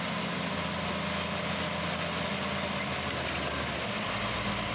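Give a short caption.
Heavy diesel engines of a Komatsu hydraulic excavator and a crawler bulldozer running steadily under work while the excavator digs out the bulldozer, which is bogged in mud. The engine note shifts a few times as the load changes.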